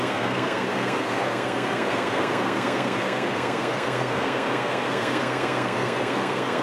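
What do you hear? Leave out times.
Subway station din around a standing R142 train: a steady loud rush with a low hum.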